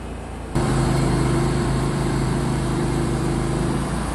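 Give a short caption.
Wood-Mizer LT35 portable bandsaw mill running, its engine and band blade sawing a southern yellow pine cant into boards.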